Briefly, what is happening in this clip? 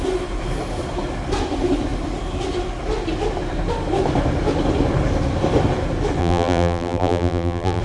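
Class 66 diesel-electric freight locomotive.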